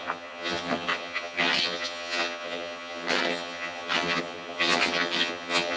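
Footsteps of a hiker crunching irregularly, each step a short crackling crunch.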